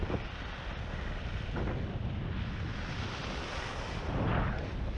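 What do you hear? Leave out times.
Wind buffeting a skier's action-camera microphone during a fast run, a steady loud rush with a heavy low rumble.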